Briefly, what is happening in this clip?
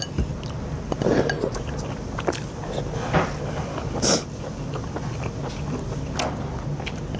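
Eating and drinking at the table: broth drunk from a bowl held to the mouth.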